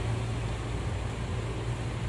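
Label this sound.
bus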